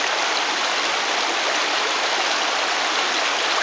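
A shallow creek flowing, a steady, even rush of running water.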